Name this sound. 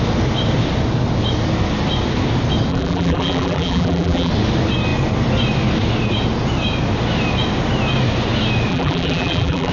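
bird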